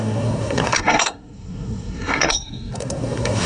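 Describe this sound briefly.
Bolt of a Savage Model 16 rifle being worked between shots: a series of sharp metallic clicks and clacks.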